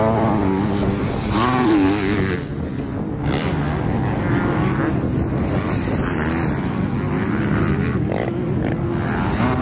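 Motocross dirt bike engines revving, rising and falling in pitch again and again as the riders open and close the throttle through corners and over jumps.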